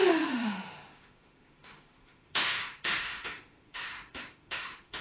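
Wooden embroidery floor frame being handled and adjusted. It opens with a short sound falling in pitch, then about halfway through comes a run of quick sharp clicks and scrapes, roughly three a second.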